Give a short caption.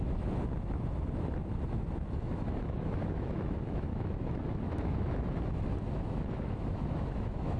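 Steady wind noise from the rushing airflow of speedflying flight hitting the action camera's microphone, heaviest in the low end and with no let-up.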